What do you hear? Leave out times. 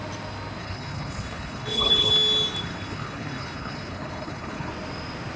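Steady city traffic noise.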